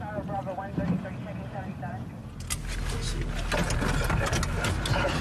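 Inside a police car: the engine runs low beneath faint, muffled voices. A little before two and a half seconds in, a louder rush of outside noise comes in, with a few sharp clicks and knocks like a car door and handling.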